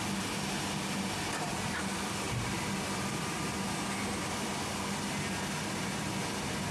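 Citizen Cincom L32 sliding-head CNC lathe powered up, giving a steady mechanical hum and hiss. A few light clicks and a soft thump come about one and a half seconds in.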